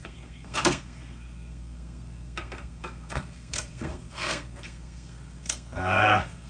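Screwdriver prying at the plastic frame of a flat-panel TV screen: scattered sharp clicks and taps of metal on plastic, and a louder half-second sound about five and a half seconds in.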